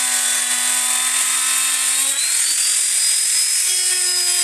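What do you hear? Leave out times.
Electric router cutting wood.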